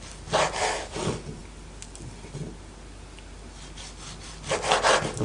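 Kitchen knife slicing through a raw salmon fillet and onto a wooden cutting board: two slicing strokes about four seconds apart.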